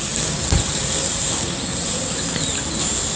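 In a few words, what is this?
insects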